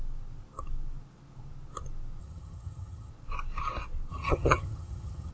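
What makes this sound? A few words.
clicks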